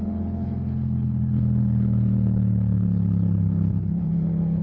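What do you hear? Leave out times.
Yamaha MT-07's parallel-twin engine through an Akrapovic titanium exhaust, heard on the move, its pitch dipping and rising as the throttle is worked. It gives two brief, louder surges of acceleration.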